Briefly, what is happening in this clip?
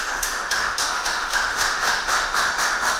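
Audience applauding.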